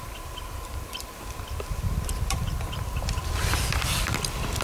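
Low rumble of handling noise with scattered clicks, then a short burst of rustling through conifer branches with sharp snaps about three and a half seconds in, as the camera is moved.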